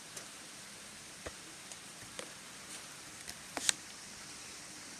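Light rain: a steady hiss with scattered drips ticking, including a sharper double tap about four seconds in.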